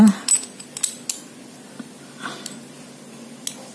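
Light metallic clicks and clinks from a small steel hole saw being fitted and threaded onto its drill arbor by hand. Several clicks are bunched in the first second and a half, and one more comes about three and a half seconds in.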